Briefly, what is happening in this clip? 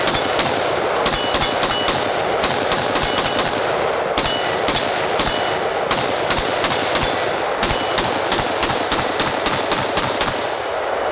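5.56 AR-15 rifle (the ADM) fired in a long string of rapid semi-automatic shots, each crack echoing.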